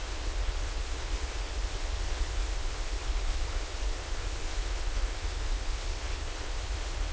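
Loud, steady hiss of static that covers the whole sound track, with an unsteady rumble underneath and nothing else standing out.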